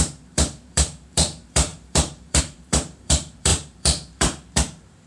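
Small soap mould full of freshly poured cold process soap batter being banged down on the table: about thirteen sharp knocks, roughly two and a half a second, stopping a second before the end. Tapping the mould like this settles the batter and knocks out trapped air bubbles.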